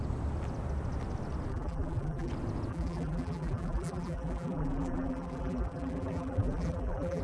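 Steady low rumble of distant vehicle traffic. An engine hum comes up about four and a half seconds in and holds, with faint high chirps above.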